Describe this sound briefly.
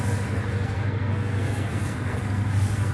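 Approaching CSX diesel locomotive rumbling steadily with a low engine hum, between blasts of its horn.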